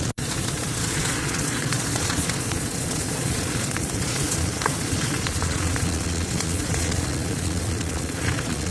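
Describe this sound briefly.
Eggs frying in butter in a pan, with a steady sizzling crackle.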